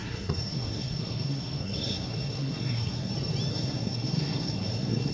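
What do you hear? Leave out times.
Outdoor ambience.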